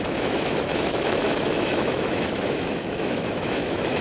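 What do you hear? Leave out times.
Steady rush of wind buffeting the microphone of a camera on a road bike at speed, mixed with tyre and passing-traffic noise.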